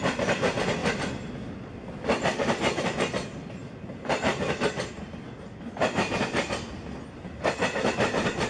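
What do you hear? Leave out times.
Double-stack intermodal container train rolling steadily past.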